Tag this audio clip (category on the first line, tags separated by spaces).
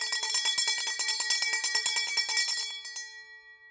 Sound effects > Objects / House appliances
Blue-brand hand shake